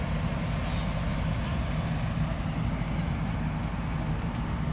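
Steady low diesel rumble from heavy road-planing plant and waiting tipper lorries, running without a break or change.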